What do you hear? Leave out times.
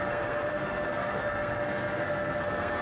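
Takisawa VMC-40 CNC vertical machining center running at a steady speed: an even mechanical hum and whine with several held tones over machine noise.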